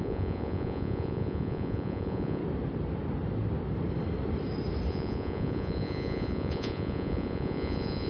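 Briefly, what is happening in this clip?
Subway train running through a tunnel, heard from on board: a steady rumble of wheels on the track.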